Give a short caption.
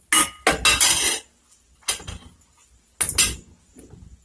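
A steel spoon and a plate clinking against an aluminium pot in scattered short knocks as fried banana fritters are put one by one into coconut-milk sago curry.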